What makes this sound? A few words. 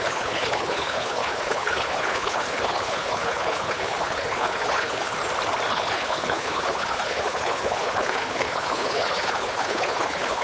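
river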